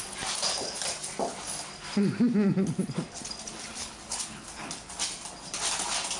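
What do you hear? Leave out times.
Small dogs play-fighting on a wooden floor: claws tapping and scrabbling on the wood throughout.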